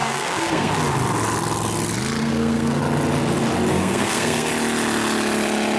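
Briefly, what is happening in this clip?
Drag race car engine running hard at the starting line.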